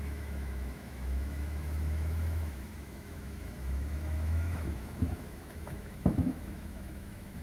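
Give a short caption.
Jeep Wrangler engine idling and taking short bursts of throttle as it crawls over rock ledges.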